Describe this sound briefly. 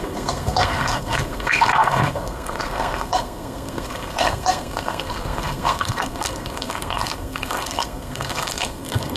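Wooden spoon mashing soft-cooked jujubes against a stainless steel mesh strainer: irregular wet squishes, clicks and scrapes.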